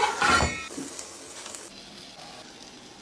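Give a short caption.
A metal spoon stirring and scraping in a glass mixing bowl of beaten eggs.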